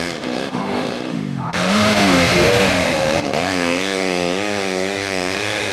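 Trail motorcycle engine revving hard under load on a steep dirt hill climb, its revs rising and falling over and over as the throttle is worked. It gets louder about one and a half seconds in.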